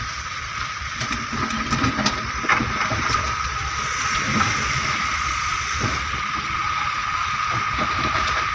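Heavy machinery running: a low, steady engine rumble with a constant high whine and hiss over it, and a few faint knocks a couple of seconds in.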